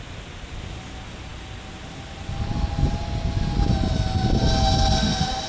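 Small brushless FPV racing quadcopter (Walkera Rodeo 110 with tri-blade props) flying toward the microphone: its motor and propeller whine comes in about two and a half seconds in and holds a steady high pitch. Wind rumble on the microphone throughout.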